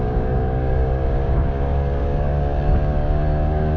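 Motorcycle engine running at a steady speed while riding, with a steady engine note over a low rumble of road and wind noise.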